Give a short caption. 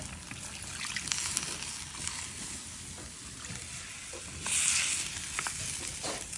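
Turkey pieces sizzling in a hot clay pot while water is poured in from a wooden bowl.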